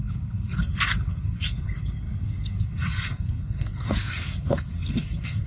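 Rustling and crunching in dry leaf litter as macaques shift and handle things on the ground, with a few sharp clicks, the loudest a bit past three quarters of the way through, over a steady low background rumble.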